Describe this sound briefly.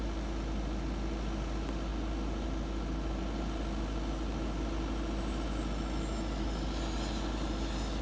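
Steady mechanical drone with a constant humming tone and low rumble, as of engines or auxiliary power units running on an airport apron.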